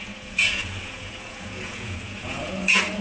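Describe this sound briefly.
Metal spatula scraping and knocking against a wok while stirring chicken afritada in a thickening tomato sauce, over a steady sizzle from the pan.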